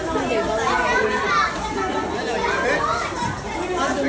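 Several children's voices chattering and calling out over one another as they play, with adults talking among them.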